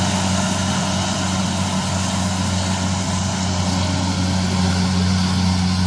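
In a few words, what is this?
combine harvester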